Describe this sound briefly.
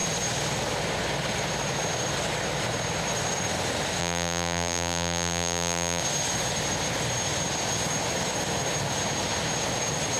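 Turbine helicopter running steadily at close range, a loud even rush of rotor and engine noise with a high, steady turbine whine on top.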